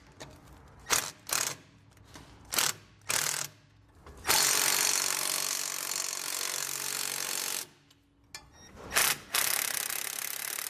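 Cordless impact driver running nuts down on the air spring's lower bracket bolts. It goes in a string of short trigger bursts, then a long hammering run of about three seconds as a nut seats, then a few more short bursts near the end.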